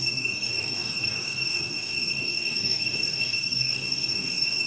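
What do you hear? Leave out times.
Cicadas droning in one steady, high-pitched unbroken tone, with a faint low background rumble beneath.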